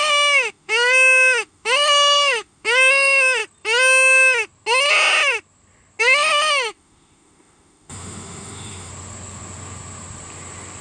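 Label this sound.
predator call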